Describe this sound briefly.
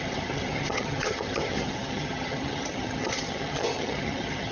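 Knife cutting through crispy deep-fried duck on a plastic cutting board.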